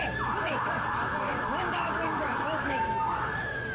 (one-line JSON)
{"title": "neoscenes: parade from hot dog stand", "latitude": "34.54", "longitude": "-112.47", "altitude": "1626", "timezone": "Europe/Berlin"}